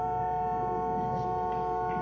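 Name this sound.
car horn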